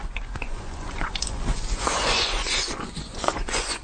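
Close-miked biting and chewing of a soft salmon sushi cup topped with mango and cream: wet mouth clicks and squelches, with a short hissing sound about two seconds in.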